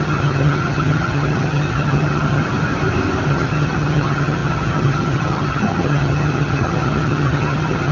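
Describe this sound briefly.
Metro-North commuter train running at speed, heard from inside the car: a steady rumble of wheels on the rails with a steady high whine over it.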